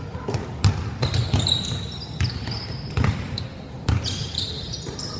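A basketball bouncing on a hardwood court in a large sports hall: irregular sharp thuds from dribbling and play, with short high squeaks of sneakers on the floor.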